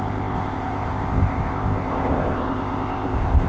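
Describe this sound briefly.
Jet engine noise of a departing Airbus A321neo with Pratt & Whitney geared turbofans climbing away: a steady, distant rushing rumble. Low buffeting on the microphone comes and goes.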